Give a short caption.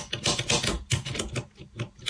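Lever pick and tension wrench working inside a Union J2201 five-lever mortice sashlock. The pick is worked back and forth to lift the levers up against their fences toward the true gates. It makes rapid, irregular clicking and ticking, broken by a few short pauses.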